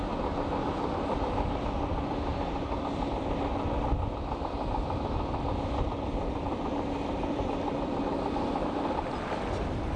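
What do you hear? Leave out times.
Heavy diesel machinery running steadily, a dump truck tipping a load of rock and soil beside a crawler bulldozer.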